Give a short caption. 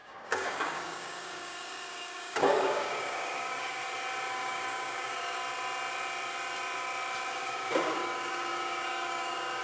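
Norton hydraulic surface grinder being switched on.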